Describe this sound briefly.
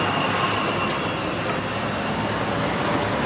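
Busy street ambience: road traffic and passing vehicles with a horn toot, under the chatter of people's voices.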